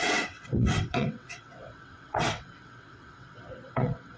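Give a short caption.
Wooden slotted spatula stirring mint leaves in water in a stainless steel pot, knocking and scraping against the pot several times.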